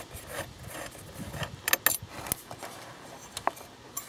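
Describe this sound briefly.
Hand tools clicking and clinking irregularly against metal and plastic while the motorcycle's rear turn signal lamp mounting is being undone.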